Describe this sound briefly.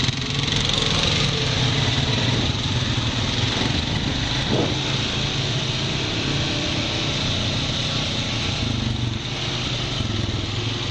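Honda Rancher 420 ATV engine running steadily while the quad rides a dirt trail, heard up close from the machine itself.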